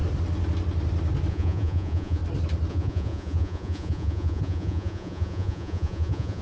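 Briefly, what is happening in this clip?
A 1962 Ford C750 cabover truck's 332 Y-block V8 idling steadily, heard from inside the cab.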